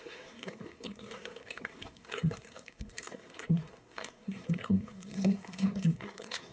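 Close-miked chewing and mouth sounds of a person eating meatloaf and boiled potato, with a run of rhythmic chews a little past halfway.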